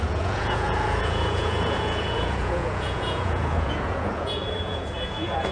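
Busy street ambience: motor scooters and motorbikes running past, a steady wash of traffic noise, and the chatter of passers-by.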